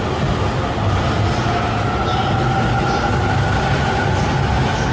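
E231-1000 series electric train pulling out and gathering speed, the whine of its traction motors rising slowly in pitch over a low rumble of the cars rolling past.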